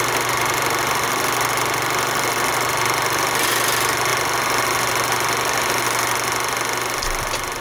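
Steady hiss, like static, with a faint low hum underneath; it drops away about seven seconds in.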